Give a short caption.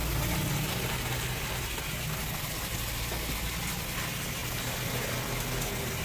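Food sizzling steadily in hot oil in a cooking pan, over a low steady rumble.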